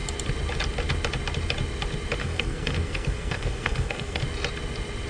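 Computer keyboard keys clicking in a quick, irregular run as typed text is deleted key by key.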